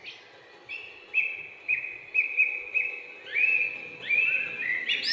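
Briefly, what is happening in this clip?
Red-vented bulbul calling: a steady stream of short chirping notes, many falling in pitch, with a few brief pauses.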